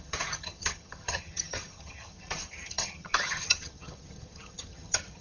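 Metal spoon clinking and scraping against a ceramic bowl of rice as it is eaten from: a quick, irregular series of light clinks.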